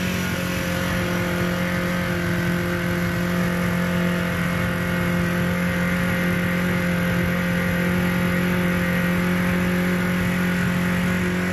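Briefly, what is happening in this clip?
1980 Kawasaki KZ750 LTD motorcycle engine starting and at once racing at a steady high idle of around 5,000 rpm with no choke, creeping slightly higher.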